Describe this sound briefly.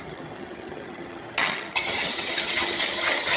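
Wire whisk stirring a thin liquid batter of eggs and coconut milk in a stainless steel bowl.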